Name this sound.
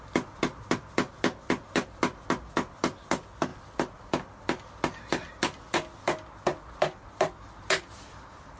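hammer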